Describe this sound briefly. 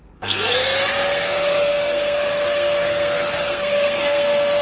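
A few light clicks and knocks.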